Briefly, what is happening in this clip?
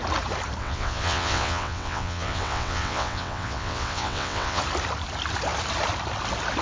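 Small lake waves lapping and washing at the shoreline, an uneven watery splashing, over a steady low rumble.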